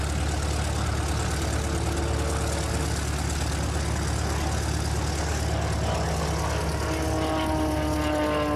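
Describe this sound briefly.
CAP 10B aerobatic plane's propeller engine running in flight, over a steady low rumble.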